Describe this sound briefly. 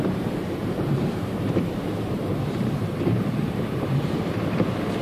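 A Skoda Yeti SUV driving through floodwater, heard from inside the cabin: a steady, even rush of water thrown up by the tyres against the wheel arches and underbody, mixed with road and engine noise.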